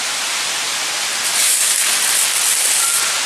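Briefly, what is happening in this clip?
Steady hiss of night forest ambience.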